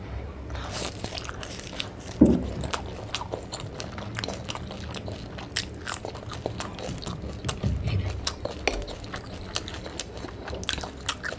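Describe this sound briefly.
Close-miked eating sounds: repeated crunchy bites and chewing of deep-fried bread pakora, with many short, sharp crunches.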